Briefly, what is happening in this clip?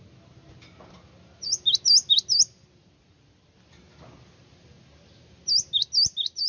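Cinereous tit singing.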